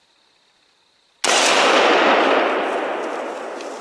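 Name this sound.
rifle shot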